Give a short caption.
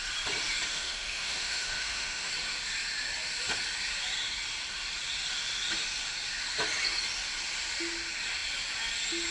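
Battery-electric 4WD short-course RC trucks racing on a dirt track: a steady hiss and whine from the motors and tyres, with occasional knocks as trucks land or hit the track pipes.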